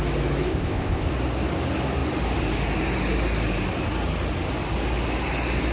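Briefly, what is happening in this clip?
Steady city street traffic noise: a low, continuous rumble of buses and cars running along a busy road.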